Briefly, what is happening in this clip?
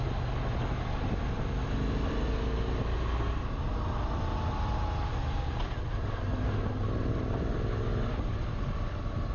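Moto Guzzi V7 Classic's air-cooled transverse V-twin running under way, its pitch rising and falling as the rider works the throttle and gears, with steady wind rush over the microphone.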